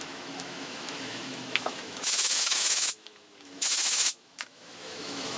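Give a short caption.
Compressed-air blow gun blowing off a motorcycle starter motor armature.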